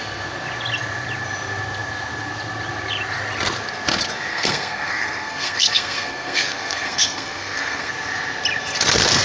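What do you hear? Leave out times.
Pet budgerigars in a wire cage.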